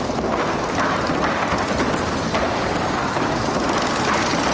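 Motorcycle engine running loud and steady inside a wooden Wall of Death drum.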